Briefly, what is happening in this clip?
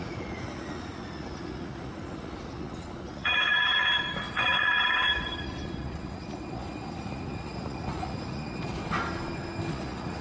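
Streetcar rail noise, a steady rumble with faint high wheel-squeal tones.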